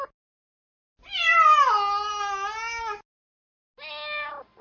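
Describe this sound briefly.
Kittens meowing over and over.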